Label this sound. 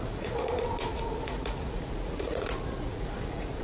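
typing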